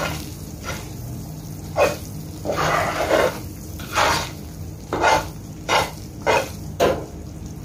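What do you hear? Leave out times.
Metal spoon stirring and scraping foamy caramel syrup in a non-stick frying pan, in irregular short strokes over a faint bubbling hiss.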